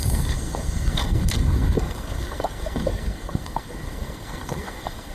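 Water lapping against a small boat's hull over a low, steady rumble, with a few light clicks, the sharpest about one and a half seconds in.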